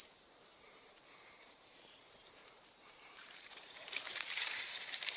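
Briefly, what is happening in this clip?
A steady, high-pitched chorus of insects buzzing without a break.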